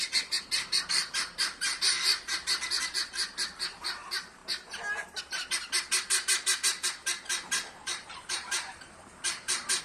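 Guinea fowl on the rooftops give a fast, harsh, rhythmic rattle of about six clicks a second, with brief breaks about halfway and near the end. This is their evening alarm call, which sends the poultry flock off to roost.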